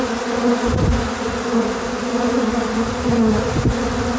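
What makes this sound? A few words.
honey bees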